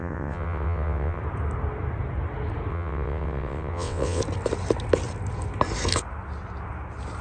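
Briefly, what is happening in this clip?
Wet, sticky bread batter being stirred and worked in a stainless steel bowl: soft squelching and scraping.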